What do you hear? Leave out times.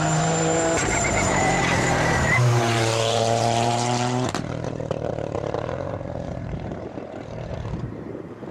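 Toyota GR Yaris rally car's turbocharged three-cylinder engine revving hard under acceleration. The pitch climbs and drops back with each gear change, in three loud runs separated by brief lulls.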